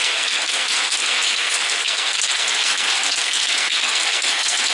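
Heavy rain falling steadily: a dense, even hiss with scattered drop ticks.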